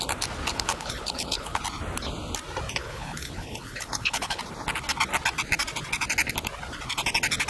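Hose clamp on a motorcycle radiator hose being tightened with a screwdriver: rapid clicking and scraping in several bursts as the screw is turned.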